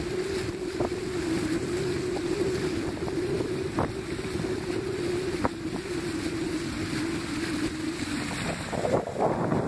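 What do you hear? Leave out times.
A vehicle driving through shallow floodwater covering a road: a continuous wash and splash of water thrown up by the wheels, with wind noise on the microphone.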